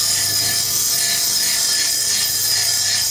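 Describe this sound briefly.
Chop saw cutting aluminum tubing.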